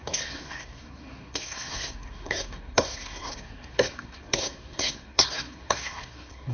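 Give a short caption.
Raw chicken pieces being mixed with spices and wet green seasoning in a stainless steel bowl: squelching, with irregular knocks and scrapes against the metal.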